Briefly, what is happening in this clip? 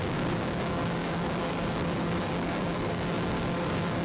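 Turnigy Park 250 brushless outboard-style electric motor spinning a 5x4.3 propeller on a small flying wing, heard close up from the plane's own camera: a steady hum at an even throttle with a loud rush of air over it.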